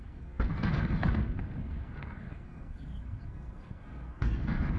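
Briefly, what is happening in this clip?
Gun salute.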